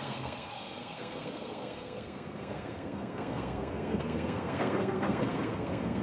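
Streetcar running, heard inside the car: steady rolling and running noise that grows louder about a third of the way in as the tram picks up speed, with a few knocks from the wheels on the rails.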